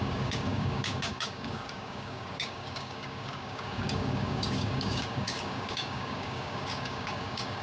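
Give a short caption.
Chicken and condensed cream of chicken soup cooking in a hot wok over a gas burner: scattered sharp pops and crackles over a steady mechanical hum.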